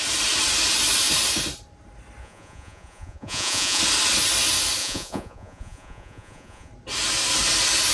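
Air hissing into a large inflatable dinosaur sprinkler in three long pushes of nearly two seconds each, with quieter pauses of about the same length between them.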